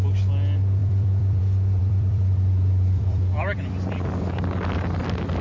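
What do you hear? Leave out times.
Car driving, heard from inside the cabin: a steady low engine drone.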